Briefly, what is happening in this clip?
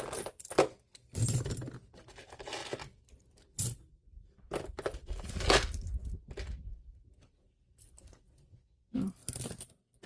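Metal costume jewelry (chains, bangles and rings) clinking and jangling in irregular bursts as hands rummage through and sort a tangled pile of it.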